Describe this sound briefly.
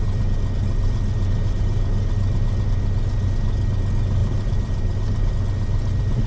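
Steady drone of a Cessna 182 Skylane's piston engine and propeller at low taxi power, heard inside the cabin.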